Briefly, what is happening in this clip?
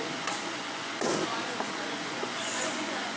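Sharp cracks of practice weapons striking each other and a shield in a staged sword fight: about fifteen hits at an irregular pace, some in quick pairs.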